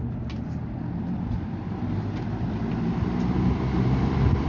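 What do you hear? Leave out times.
Vintage Hoover 20-inch box fan with an old McMillan two-speed motor starting up on high speed.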